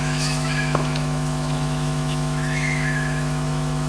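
Steady electrical mains hum, a buzzy stack of fixed tones from the recording or sound-system chain, with a single sharp click about a second in.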